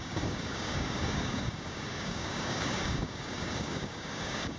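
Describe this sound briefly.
Heavy storm surf crashing against a stone sea wall, a continuous roar that swells and eases as each wave breaks and the spray and backwash rush off. Wind buffets the microphone.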